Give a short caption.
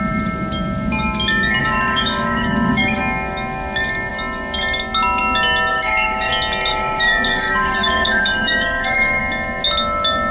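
Hand-held cylindrical wind chimes being swung and shaken, tinkling on and on.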